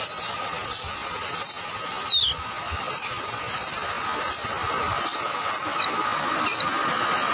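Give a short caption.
Sooty-headed bulbul nestlings begging.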